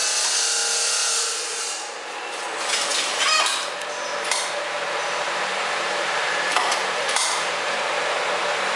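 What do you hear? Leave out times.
Automatic wall-plastering machine running: a steady mechanical whine and hiss.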